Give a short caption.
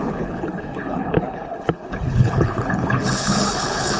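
Scuba diver breathing through a regulator underwater.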